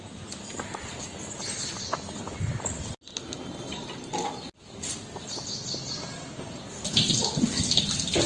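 Pot of rice at a rolling boil, the starchy water bubbling and frothing, with small pops and patters. The sound cuts out briefly twice and grows louder near the end.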